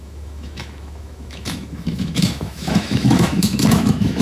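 Toy monster trucks clattering and knocking against each other as a hand rummages through a pile of them: a quick run of clicks and rattles that starts about two seconds in.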